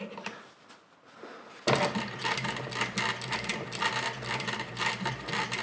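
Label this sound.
sewing machine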